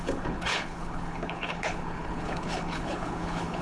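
Bamboo electric skateboard being handled on a tabletop: scattered light knocks, clicks and rubbing of the wooden deck and its parts. A steady low hum runs underneath.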